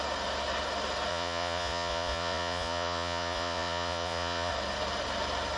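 Handheld gas torch on a propane-mix canister burning with a steady hiss as its flame heats a steel bolt toward a dull cherry red.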